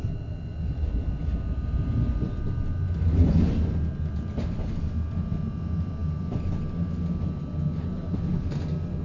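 Running noise heard inside a Stadler Citylink Class 399 tram-train on the move: a steady low rumble with a faint steady high whine, and a louder knock about three seconds in.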